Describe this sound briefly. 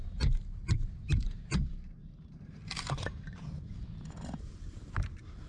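A hatchet splitting dry boards into kindling on a wooden chopping block.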